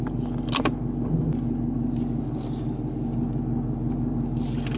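Cammed 2017 Camaro SS's 6.2-litre V8 idling steadily, heard from inside the cabin, with a brief click about a second in.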